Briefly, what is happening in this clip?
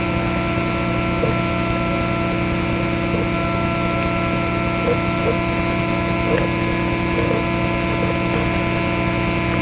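Steady electrical mains hum, a stack of unchanging tones at one level throughout.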